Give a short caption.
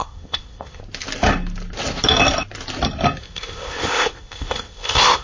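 Plastic food packaging rustling and being torn open by hand, with a few sharp clinks of dishes on a counter.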